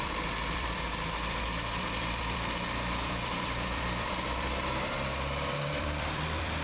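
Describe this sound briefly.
1955 Land Rover Series 1 107's four-cylinder petrol engine running smoothly on a new Weber carburettor.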